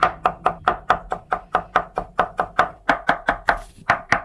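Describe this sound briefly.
Chef's knife chopping gherkin pickles on a plastic cutting board: a couple of cuts, a short pause.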